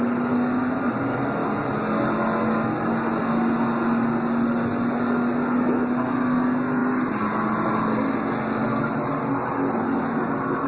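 Soundtrack of a video installation: a car engine droning steadily at an even pitch, with road noise, played back through speakers.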